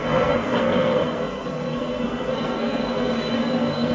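Antares rocket's two AJ26 first-stage engines at ignition and liftoff: a steady, rushing rumble that swells over the first second and then holds.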